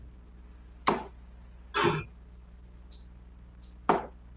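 Steel-tip darts hitting a bristle dartboard: three sharp thuds, about a second in, at two seconds and again near four seconds, over a low steady hum.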